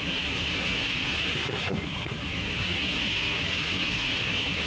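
Steady high hiss of a Boeing 777 cockpit while taxiing slowly, with two short clicks about two seconds in.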